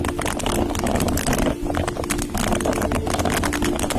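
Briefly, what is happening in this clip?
Dense, close crackling and scratching as a soft round pad is rubbed over the microphone, in the ASMR manner.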